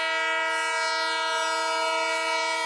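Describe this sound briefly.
Indian Railways diesel locomotive's horn sounding four blasts.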